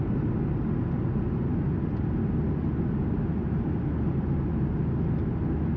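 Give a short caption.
Cabin noise of a Boeing 737-900ER in cruise: a steady, deep roar of its CFM56 engines and the airflow, heard from a window seat over the wing.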